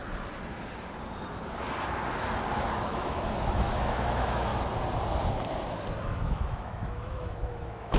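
Wind buffeting the microphone in gusts, a rough, rumbling rush that swells and eases, with one sharp bang near the end.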